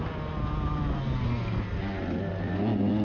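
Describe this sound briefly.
A 125cc motocross bike's engine heard close up on board, revving up and falling off again and again as the rider works the throttle and shifts around the track.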